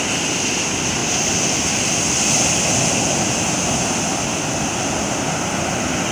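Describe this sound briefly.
Sea surf washing onto a sandy beach.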